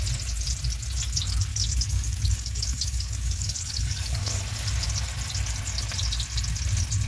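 Battered chicken pakoras frying in hot oil in an aluminium kadai: a steady sizzle with dense crackling, over a low rumble.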